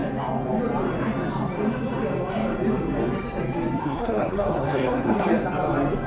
Bochum, Deutschland - zur postkutsche
zur postkutsche, viktoriastr. 16, 44787 bochum